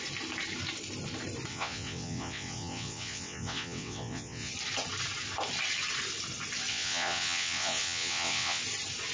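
Hot oil sizzling in a metal kadhai as green chillies fry in a tempering of mustard seeds and curry leaves: a steady hiss, with a spatula stirring and scraping against the pan in scattered clicks.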